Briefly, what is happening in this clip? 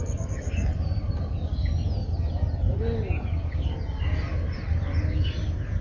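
Birds calling faintly.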